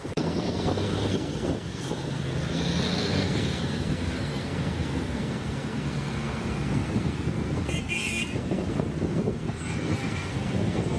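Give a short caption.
Heavy diesel truck with its engine brake (jake brake) firing loudly.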